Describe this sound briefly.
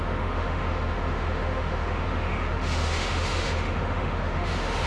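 Diesel engine of a Rottne H20 forestry machine running steadily, a constant low hum.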